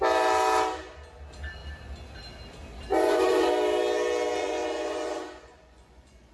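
Norfolk Southern diesel freight locomotive's multi-chime air horn: a short blast near the start, then a long blast of about two and a half seconds from about three seconds in, over the low rumble of the passing train.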